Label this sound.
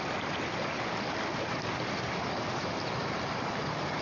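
stream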